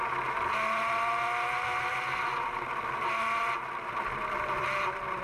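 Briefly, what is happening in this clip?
Electric go-kart driven by a converted car alternator, its whine rising as the kart accelerates, over road and wind noise.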